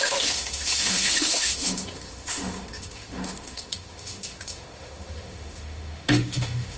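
Raw rice tipped from a steel bowl into a steel pot of water and vegetables, splashing and pattering into the water, loudest in the first two seconds and then trickling faintly. A single sharp knock comes about six seconds in.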